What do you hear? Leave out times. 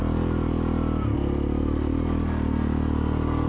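ATV engine running steadily as the four-wheeler is ridden up a dirt trail.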